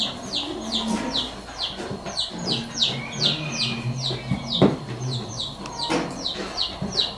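Chicks peeping steadily, short high falling peeps about three a second, over a hen's low clucking. A single sharp tap about four and a half seconds in.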